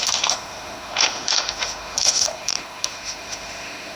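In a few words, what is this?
paper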